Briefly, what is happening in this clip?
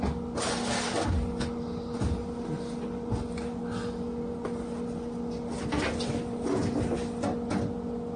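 A wire-feed (MIG) welder laying a string of spot welds on thin sheet steel.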